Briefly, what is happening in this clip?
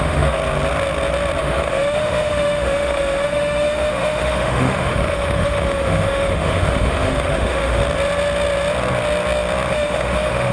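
Onboard sound of a winged dirt-track sprint car's engine running flat out at high revs, its pitch wavering slightly up and down with the throttle through the turns.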